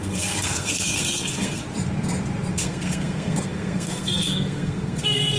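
Outdoor background with a steady low hum, light metallic jangling and rattling, and a single sharp click about two and a half seconds in.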